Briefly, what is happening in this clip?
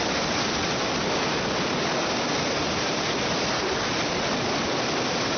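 Steady, loud rush of wind over the microphone of a camera worn by a speedflying pilot in fast flight.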